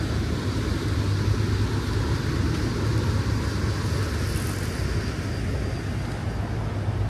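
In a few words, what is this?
vehicle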